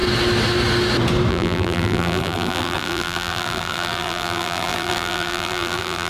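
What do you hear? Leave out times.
An electric power tool's motor running steadily with a whine.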